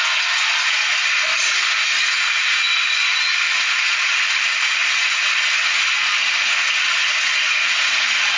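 Steady crowd noise in a basketball sports hall during play, a thin, hissy sound with no single event standing out.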